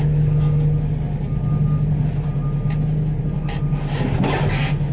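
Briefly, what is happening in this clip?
Ladder truck's engine running with a steady low hum, heard from inside the rear tiller cab, with a truck backup alarm beeping regularly through much of it and a few scattered clunks.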